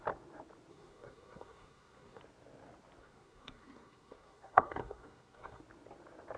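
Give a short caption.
Drive belt and metal-bracketed drive pulley assembly being fitted by hand onto a riding-mower CVT transmission: irregular clicks, taps and knocks of metal and plastic parts.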